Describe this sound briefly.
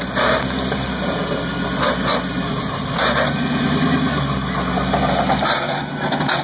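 Land Rover Defender 90's engine running at low revs as the truck crawls through a deep rut.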